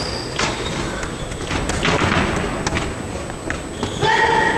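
Gloved punches and footwork on a boxing ring's canvas, several dull thuds and knocks echoing in a large hall, with a short shouted call about four seconds in.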